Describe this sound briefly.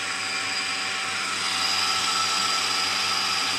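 The 1.5 HP vacuum pump of a single-bucket milking machine running with a steady mechanical drone.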